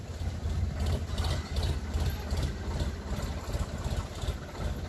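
Diesel tractor engine running at low revs with a steady low throb while it reverses a trolley.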